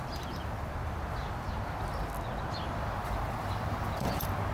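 A flint striker clicks once, sharp, near the end, while an oxyacetylene cutting torch is being lit, with a steady hiss underneath.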